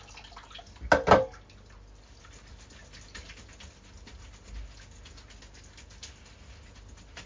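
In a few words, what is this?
draining water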